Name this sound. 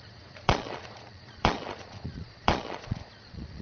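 rifle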